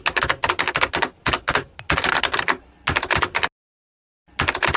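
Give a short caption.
Computer keyboard typing.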